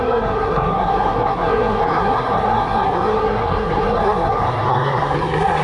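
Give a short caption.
Ducati Multistrada DVT's L-twin engine under way, heard from the bike itself.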